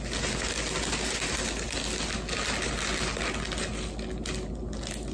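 Zip-top plastic bag of crushed Oreo cookies crinkling and rustling as it is handled and shaken, with many small ticks.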